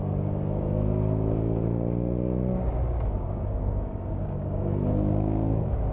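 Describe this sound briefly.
BMW R nineT's air/oil-cooled boxer twin heard from the saddle while riding.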